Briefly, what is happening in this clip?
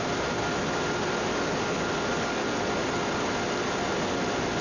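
Steady, even rushing noise of treated effluent flowing through an ultraviolet disinfection channel and the plant's equipment, with a faint steady tone held underneath.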